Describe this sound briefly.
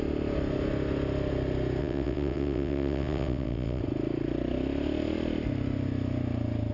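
Kawasaki KLR650's single-cylinder engine being ridden, its pitch rising and falling again and again with throttle and gear changes.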